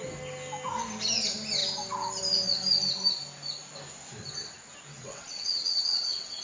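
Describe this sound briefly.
Parakeets calling.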